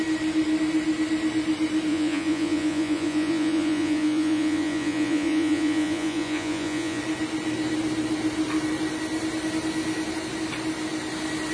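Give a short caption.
Commercial drum vacuum cleaner running steadily on carpet, a constant motor hum with a faint high whine above it.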